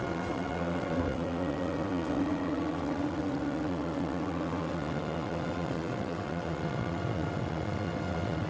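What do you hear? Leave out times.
Large hydraulic mining excavator running steadily as it digs into broken rock and lifts a loaded bucket: a diesel engine hum with a held mechanical whine over it.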